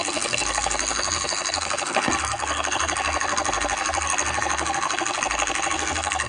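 Small DC electric motor mounted in a cardboard miniature truck, running steadily with a fast, even pulsing. It stands in for the truck's engine being warmed up. There is a sharp click about two seconds in, and the sound cuts off suddenly near the end.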